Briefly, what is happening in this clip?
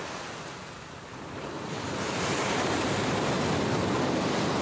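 Ocean surf on a beach.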